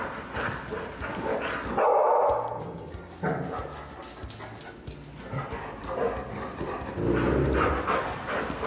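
Dogs making playful noises, loudest with a single bark about two seconds in, amid quieter, irregular yips and vocal sounds.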